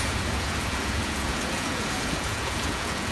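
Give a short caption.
Street ambience of a large crowd on a silent march: a steady low rumble with scattered faint voices and a few light clicks.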